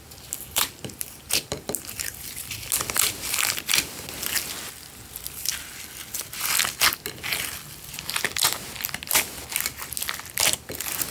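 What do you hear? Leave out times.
Hands squishing, kneading and stretching glossy slime mixed with foam beads: irregular sticky pops, crackles and crinkling snaps.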